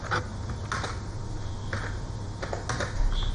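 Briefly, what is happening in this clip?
Typing on a computer keyboard.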